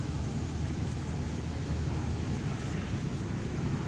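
Steady low rumble with an even hiss above it: outdoor background noise, with no clear calls or knocks standing out.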